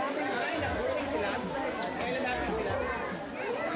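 Background chatter of several people talking at once, their voices overlapping.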